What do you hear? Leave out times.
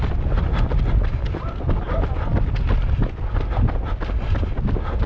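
Wind buffeting the microphone of a camera carried by a running racer: a loud, steady low rumble with rough crackling above it.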